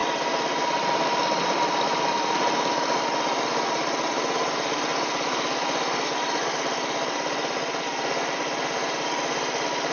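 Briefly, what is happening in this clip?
Simplicity Sunrunner garden tractor's engine running steadily as the tractor is driven.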